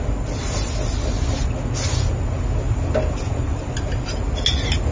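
Soft scraping and rustling of a flatbread being handled on a nonstick tawa, then a few sharp metal clinks about four and a half seconds in from a steel bowl and spoon at the pan.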